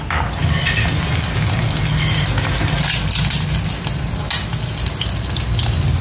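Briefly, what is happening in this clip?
An egg frying in oil in a small nonstick pan, sizzling with steady fine crackling.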